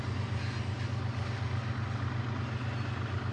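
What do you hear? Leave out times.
Two BNSF diesel locomotives working under load as they haul a double-stack intermodal train upgrade.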